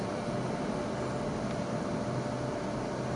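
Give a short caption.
A WAP-4 electric locomotive hauling a passenger train approaches, giving a steady hum and rumble with a steady whine.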